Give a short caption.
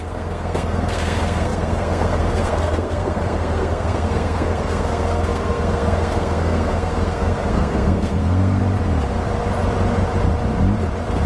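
Polaris RZR side-by-side's engine running steadily as it drives a rocky trail.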